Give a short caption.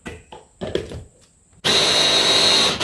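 A few clicks and knocks as the motor unit of an electric mini food chopper is fitted onto its bowl.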